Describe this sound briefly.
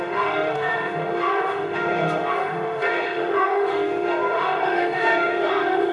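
Bells ringing continuously, many overlapping strikes whose tones ring on.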